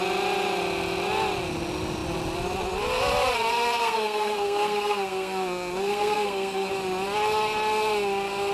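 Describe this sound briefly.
Tricopter's three electric motors and propellers whining, the pitch rising and falling as the throttle changes, heard from the onboard camera.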